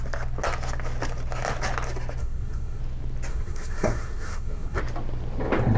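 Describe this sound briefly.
Scattered clicks and rustling from handling a small foam-board model airplane and plugging in its battery connector, over a faint steady low hum.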